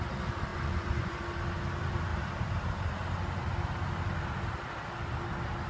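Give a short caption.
Steady low vehicle rumble with a constant hum underneath and no distinct events.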